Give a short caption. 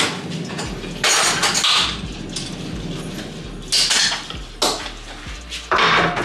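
Clunks and clatter of a plastic air fryer and other kitchenware being carried, knocked and set down on a kitchen counter: about eight irregular knocks, some with a brief ring.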